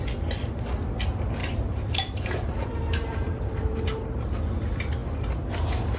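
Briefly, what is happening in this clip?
Eating noises from a bowl of noodle soup: chopsticks and a spoon clicking repeatedly against a ceramic bowl.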